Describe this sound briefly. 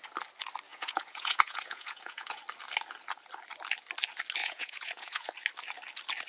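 A dog eating a wet minced raw-fish mixture from a glass bowl, with quick wet chewing, smacking and lapping clicks.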